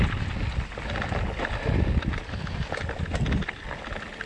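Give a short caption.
Mountain bike being ridden over a rough trail: tyres rolling and crunching, the bike rattling with rapid irregular clicks and knocks, and wind buffeting the microphone in low gusts.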